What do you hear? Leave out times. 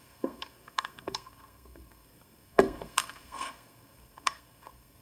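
Sony ZV-E1 and A7C II camera bodies handled and set down on a wooden desk: a scattering of faint knocks and clicks.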